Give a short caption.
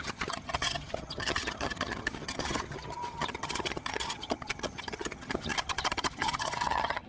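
Gasket scraper scraping an old cork gasket off the flange of a steel oil pan, in quick, irregular scratchy strokes with clicks and knocks of metal on metal.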